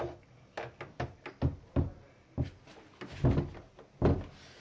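An interior door being knocked and banged: a dozen or so sharp, irregular knocks and thumps, the heaviest about three and a half and four and a quarter seconds in.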